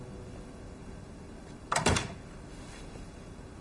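An apartment front door being shut about halfway through: a quick clatter of the latch and handle, then one thud as the door meets its frame.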